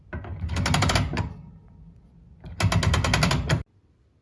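The wick-adjustment dial of a round Toyotomi Moonlighter kerosene stove being turned, giving two runs of rapid ratcheting clicks, each about a second long, as the wick is raised ready for lighting.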